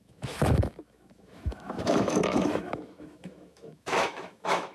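Bumps and rubbing handling noises as a cat moves over the Lego set and brushes against the camera: a loud knock about half a second in, a stretch of scraping and rubbing, then two shorter knocks near the end.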